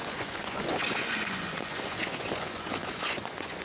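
Fly line hissing as it is ripped off the water and swished through the air in a long fly cast: a sudden high hiss about a second in that fades over about two seconds, with a short click near the end.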